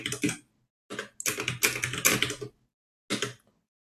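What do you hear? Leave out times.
Typing on a computer keyboard.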